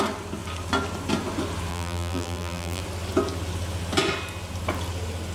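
Diced vegetables sizzling in hot oil in a pot, with several short knocks and scrapes of a wooden spatula against the pot. A steady low hum runs underneath.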